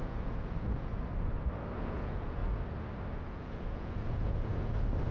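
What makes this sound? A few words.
vehicle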